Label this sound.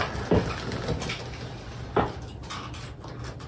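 knock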